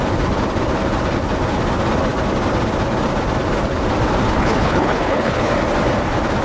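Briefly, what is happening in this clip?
Model Bulleid Pacific steam locomotive running along the track with a steady rattling rumble.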